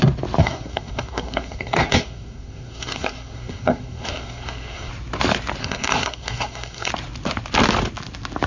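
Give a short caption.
A knife stabbing into a clear vinyl Intex beach ball, a few sharp hits.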